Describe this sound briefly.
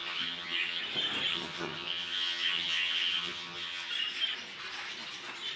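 A roomful of caged budgerigars chattering and chirping without a break.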